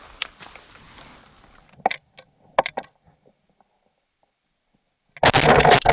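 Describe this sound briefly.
28-gauge shotgun firing at mallards.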